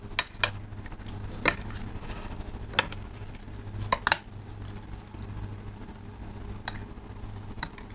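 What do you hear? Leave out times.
Metal forks and spoons stirring instant noodle soup in ceramic bowls, with scattered sharp clinks of utensils against the bowls over a low steady hum.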